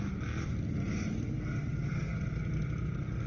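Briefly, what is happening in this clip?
Polaris Sportsman 1000XP ATV engine running steadily under throttle while the machine wades through deep muddy water.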